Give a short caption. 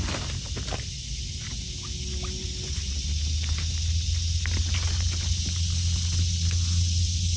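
Woodland ambience.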